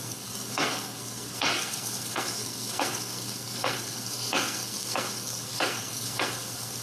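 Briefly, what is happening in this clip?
Chef's knife chopping a head of cabbage on a cutting board.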